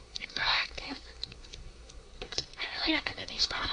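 A woman whispering close to the microphone, in two short phrases with a pause between them.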